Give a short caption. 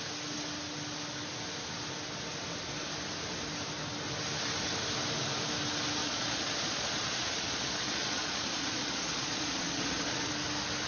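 Rigid PE/PP plastic washing line machinery running: a steady motor hum under a loud, even hiss as shredded plastic flakes pour out of the line.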